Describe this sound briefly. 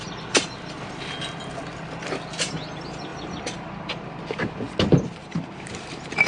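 Irregular clicks, knocks and scrapes of hands and tools working at a metal bricklaying profile and its string line.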